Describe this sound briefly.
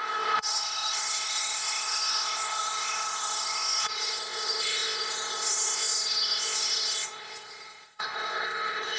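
Woodworking planer running with a steady whine as pine boards are fed through and planed, in two passes with a short break between.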